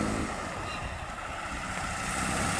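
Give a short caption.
1974 Volkswagen Type 2 Weekender's air-cooled flat-four engine running with the rear engine lid open, revved up and let back down several times.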